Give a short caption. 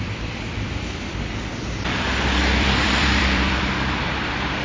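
Street traffic.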